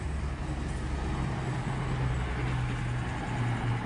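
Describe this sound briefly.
CrossCountry class 220 Voyager diesel multiple unit passing close by over the level crossing.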